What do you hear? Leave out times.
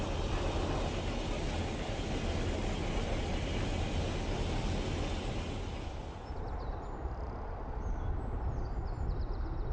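LNER V2 three-cylinder 2-6-2 steam locomotive 4771 'Green Arrow' running with its train, a steady din of exhaust and wheels on the rails.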